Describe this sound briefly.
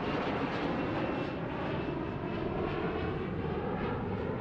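Embraer E175's twin GE CF34 turbofans at takeoff power as the jet climbs overhead: a steady jet roar with whining tones that slide down in pitch as it passes and draws away.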